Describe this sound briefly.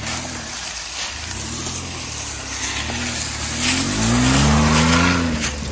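Chevrolet Colorado pickup's engine revving in repeated surges, each rising and falling in pitch, as the truck pulls through mud.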